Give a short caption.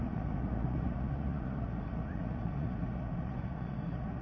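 Steady low rumble of outdoor background noise picked up by the nest-cam microphone.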